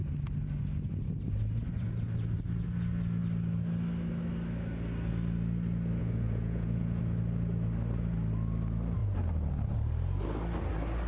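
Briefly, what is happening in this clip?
Six-wheel amphibious ATV's 18 hp Briggs & Stratton engine running just after a cold start, its pitch stepping up and down as the throttle is worked.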